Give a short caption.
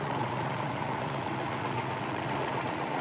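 Small narrow-gauge internal-combustion locomotive engines running.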